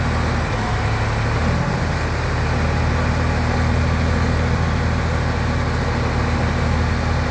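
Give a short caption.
Caterpillar hydraulic excavator's diesel engine running steadily as the machine hoists a suspended concrete panel.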